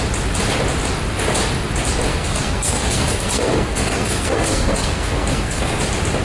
Raining in A Coruña recorded from a seventh floor. The microphone was pointing at a inner courtyard.